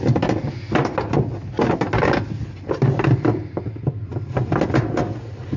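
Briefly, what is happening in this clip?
Irregular plastic knocks and clatter as a plastic cover plate and corrugated drain hose are handled and pushed into place in a twin-tub washing machine's casing.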